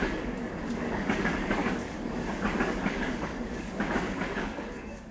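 A shower running river water, the spray rushing and splashing steadily after switching on abruptly at the very start.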